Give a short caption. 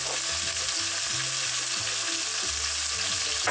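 Halved cherry tomatoes sizzling steadily in hot olive oil in a pan over a high gas flame.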